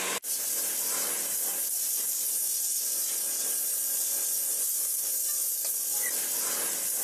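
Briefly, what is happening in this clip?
Metal lathe spinning a steel bowl, with a steady hissing rub of metal against the turning workpiece over the machine's low hum.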